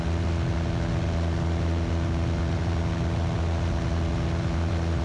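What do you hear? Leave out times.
Cessna 172's piston engine and propeller running steadily in flight, a constant, unchanging drone.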